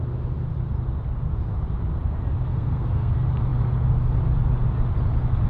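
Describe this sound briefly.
Motorboat engine running steadily at low speed, a low hum that grows louder as the boat approaches.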